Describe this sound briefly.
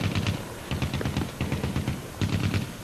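Paintball markers firing in rapid volleys: quick strings of sharp pops, one burst after another with short pauses between them.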